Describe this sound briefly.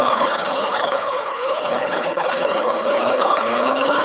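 Kyosho Overland H2 Hummer RC car's small electric motor and gear drive whining as it drives, the pitch rising and falling with the throttle.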